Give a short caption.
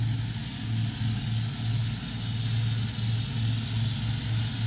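New Idea Uni-System self-propelled forage harvester running while chopping corn silage: a steady low engine and cutterhead hum over a constant rushing hiss.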